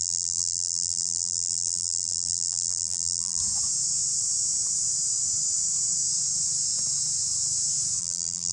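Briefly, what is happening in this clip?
Loud, steady chorus of insects.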